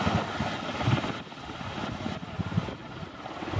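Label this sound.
helicopter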